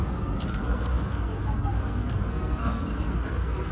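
Steady low rumble of downtown traffic and city background, with a few faint crisp clicks scattered through it.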